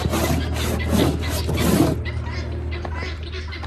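Stiff brush scrubbing the inside of a water trough in quick repeated strokes, which stop about two seconds in.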